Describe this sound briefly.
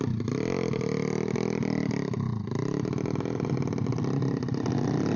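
Trail motorcycle engines revving hard under load on a steep muddy climb.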